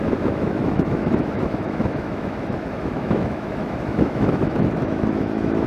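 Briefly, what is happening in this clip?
Wind and road noise rushing over the microphone while riding a BMW R1200 GSA, its boxer-twin engine running underneath.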